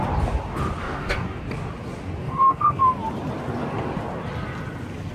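Someone whistling a short phrase of three or four gliding notes about two seconds in, over steady street background noise.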